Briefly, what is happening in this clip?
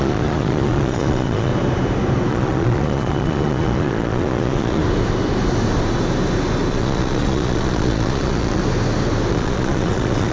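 Steady loud machinery drone: a constant low hum under an even rumble, with a few faint high tones coming and going.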